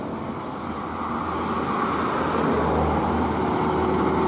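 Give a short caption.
Diesel engines of two coach buses climbing round a bend and passing close by, growing steadily louder as they approach.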